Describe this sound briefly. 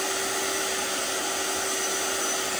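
Vax OnePWR cordless portable carpet cleaner's suction motor running steadily with a constant whine while its hand tool is drawn over wet carpet to extract liquid.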